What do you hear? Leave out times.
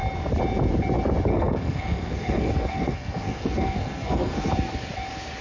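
JR Hokkaido H100 diesel-electric railcar standing at the platform, running with a steady high whine, over irregular low rumbling.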